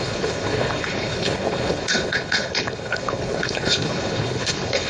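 Metal spoon stirring spice paste into a pot of simmering khichuri, wet squishing under a steady low bubbling. A cluster of sharp clicks of the spoon against the pot comes about two seconds in, with a few lighter taps later.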